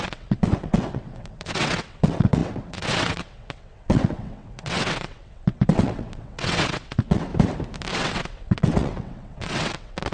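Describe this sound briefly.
A 48-shot, 20 mm firework cake (Lesli Essentials 'Cobra's Fang') firing.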